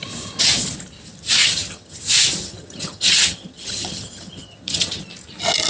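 A person eating juicy watermelon close to the phone's microphone: about six short, wet slurping and chewing sounds, the loudest near the end.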